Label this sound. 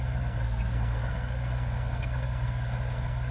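diesel engine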